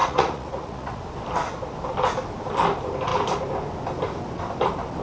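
Irregular clinks and knocks of metal parts and hand tools being handled on a workbench, during reassembly of a Honda manual transmission.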